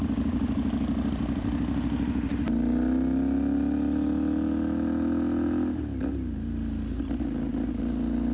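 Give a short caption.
CFMOTO 450SR parallel-twin engine on the move.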